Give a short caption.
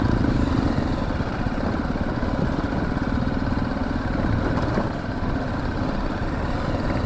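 BMW G 310 GS's single-cylinder engine running steadily as the motorcycle rides over a rough dirt trail, heard from on the bike with a continuous low rumble.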